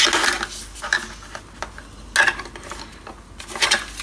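Hard plastic toy parts clicking and tapping as a small ball and plastic ball-launcher are handled: a quick cluster of clicks near the start, then single clicks every second or so.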